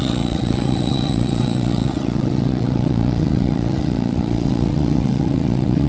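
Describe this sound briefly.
A steady low engine-like drone.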